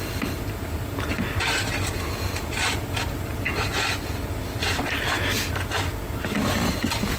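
Near-quiet car cabin: a few faint taps and rubbing sounds from handling a handheld scan tool, over a low steady hum.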